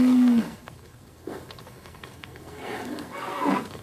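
Mini LaMancha goat bleating close by: one loud, short bleat right at the start, held level and dropping at the end, then a fainter bleat that rises and falls in pitch near the end.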